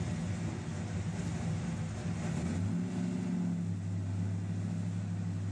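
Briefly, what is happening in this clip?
First-generation Chevrolet Camaro drag car engine idling with a heavy rumble.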